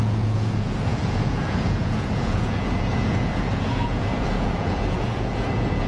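A train rolling past, with a loud, steady rumble of wheels on the rails.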